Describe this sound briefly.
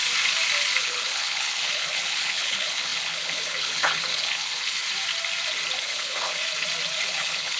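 Spice paste and lemongrass sizzling in hot oil in a steel wok while a spatula stirs them.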